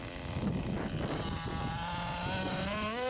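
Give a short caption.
Hobao Hyper ST RC stadium truck's motor revving up and down as the truck drives over rough ground.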